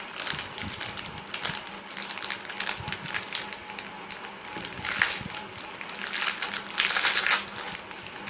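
Close crinkling and rustling with scattered small clicks, coming and going unevenly and loudest about five seconds in and again around seven seconds: hands handling painted bitter gourd seeds and craft materials while gluing the seeds onto a base.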